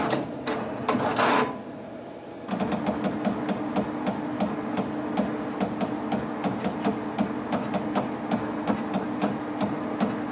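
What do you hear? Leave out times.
HP 7550A pen plotter drawing: its drive motors whir as the pen carriage and paper shuttle back and forth.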